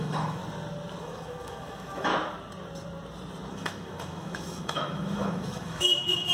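A clay slab roller running with a steady low hum and a few knocks. About five and a half seconds in, a high horn-like beeping tone starts and becomes the loudest sound.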